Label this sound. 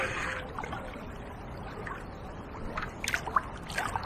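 fish splash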